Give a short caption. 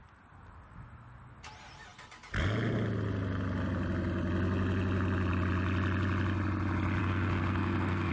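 Dodge Charger R/T's 5.7-litre Hemi V8 cold-starting through an exhaust with the mid mufflers deleted.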